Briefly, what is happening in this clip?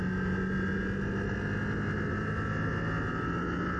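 Yamaha R7's 689 cc parallel-twin engine running hard, its pitch rising and falling again and again as it accelerates and slows, under a steady rushing noise.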